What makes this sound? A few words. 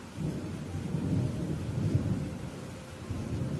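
thunderstorm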